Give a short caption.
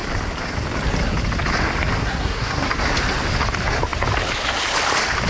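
Mountain bike rolling fast down rocky singletrack: the steady rumble and rattle of tyres and bike over dirt and stones, with wind buffeting the microphone and a few sharp knocks from rocks hitting the bike.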